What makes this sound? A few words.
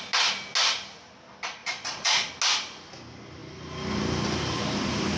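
hammer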